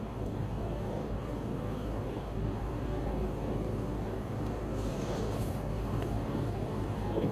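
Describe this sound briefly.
Steady road and engine noise inside a moving car's cabin, a low rumble that grows a little louder over the stretch.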